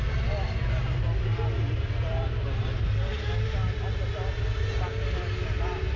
Silverstone Circuit, Towcester, UK - british motorcycle grand prix 2013 ...
motogp fp3 2013 ...
30 August 2013, ~10:00